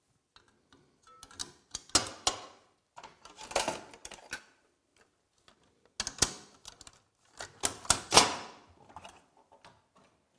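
Clicks and knocks of metal and plastic parts as the blade guard assembly is fitted back onto a Powermatic table saw, in several short clusters, the loudest about eight and a half seconds in. The saw's motor is not running.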